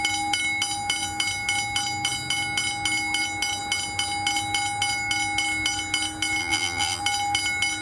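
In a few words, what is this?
crossing bell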